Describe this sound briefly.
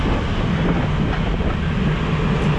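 Road traffic heard from a moving bicycle: a steady low rumble of road and engine noise.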